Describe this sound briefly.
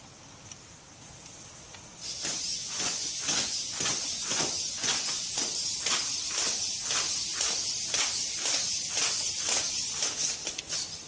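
Hobby servos of a 3D-printed hexapod robot whirring as it walks, with a fast run of ticks from its plastic feet and joints on concrete.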